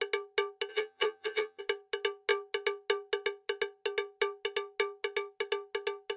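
A bright metallic percussion note struck over and over in a quick, slightly uneven rhythm, about four to five strikes a second, each at the same pitch and dying away quickly.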